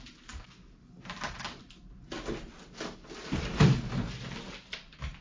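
Thin wooden ceiling boards being pried and torn down from the rafters by hand: scattered cracks, scrapes and knocks, the loudest knock a little over three seconds in.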